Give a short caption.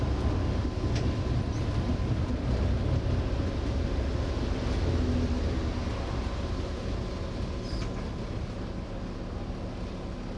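Tatra T4D tram heard from inside the driver's cab as it runs along the street track.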